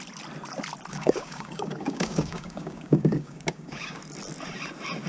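A striped bass being landed into a plastic kayak: light splashing and a series of irregular knocks and clatters against the hull and gear as the fish is lifted and handled.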